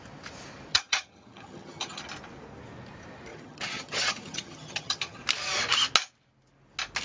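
Keyless chucks of two Makita 18V cordless hammer drills being turned by hand to change drill bits: sharp clicks and metal clinks, with two short bursts of chuck ratcheting in the second half.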